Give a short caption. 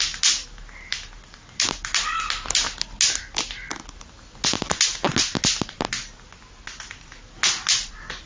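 Finger snaps and clicks played fast in drum-like runs with short breaks, imitating a tasha drum's rhythm by hand alone.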